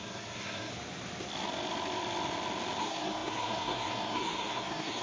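Kansai multi-needle chain stitch sewing machine running at a steady speed, a high, even whine that starts about a second in and stops near the end as a seam is sewn.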